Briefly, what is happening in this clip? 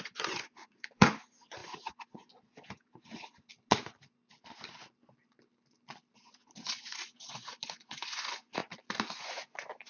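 Packaging being torn and crinkled as a sealed case of trading-card boxes is opened: irregular bursts of tearing and rustling.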